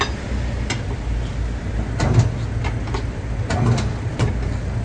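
Tyre changer running with a steady low motor hum while a stiff 45-series tyre is worked onto an alloy rim, with scattered clicks and knocks from the bead and mounting head against the rim.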